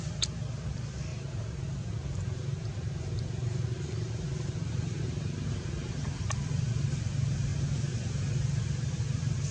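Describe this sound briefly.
A steady low rumble throughout, with two short clicks.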